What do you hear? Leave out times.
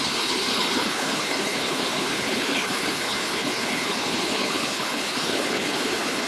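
Handheld hair dryer running steadily, blowing air with a constant motor hum and whine.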